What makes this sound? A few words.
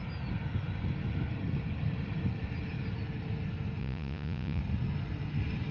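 jet engine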